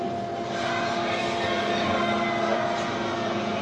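A steady mechanical hum with several held tones over a noisy wash, like a fan or refrigeration machinery running, even in level throughout.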